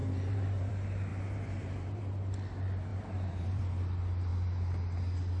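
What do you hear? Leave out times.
Steady low engine drone from a river cruise boat working its propeller beneath the bridge, churning the water, with road traffic passing alongside.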